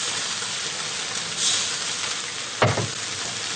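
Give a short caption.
Noodles frying in a hot wok with a steady sizzle.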